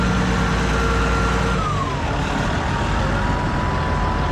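Diesel engine of a KRDE railcar (diesel multiple unit) running. About two seconds in, its low drone drops away and a high whine falls in pitch, leaving a steady rumble and hiss.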